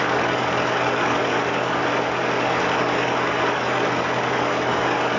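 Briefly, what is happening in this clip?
1948 Ford 8N tractor's four-cylinder flathead engine running steadily after a cold start.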